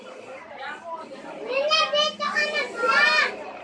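Children's voices: a child cries out twice in high-pitched vocal calls without clear words, about two and three seconds in.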